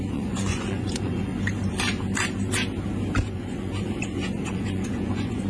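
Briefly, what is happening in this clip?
A person biting and chewing braised sheep's-head meat, with wet smacks and short clicks of the mouth and fingers tearing meat.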